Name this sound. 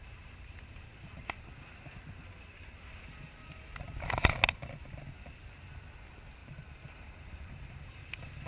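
boat engine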